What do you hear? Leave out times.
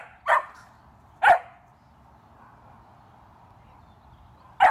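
A 13-week-old Belgian Malinois puppy barking: about nine short, high-pitched barks in irregular bursts of one to three.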